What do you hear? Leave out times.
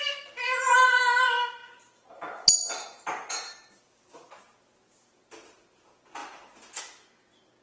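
African grey parrot whistling and vocalizing.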